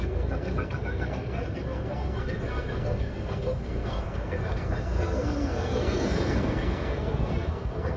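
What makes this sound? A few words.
road traffic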